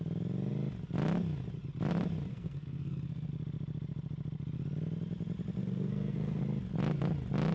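Aprilia RS 660's cross-plane parallel twin, fitted with a full Arrow exhaust system with a catalytic converter, idling with a low grumble. The throttle is blipped twice, about one and two seconds in, then blipped several times in quick succession near the end.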